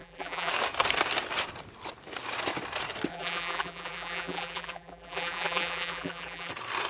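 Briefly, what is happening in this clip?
Plastic toy salt-and-sand spreader truck pushed by hand over icy, gritty pavement.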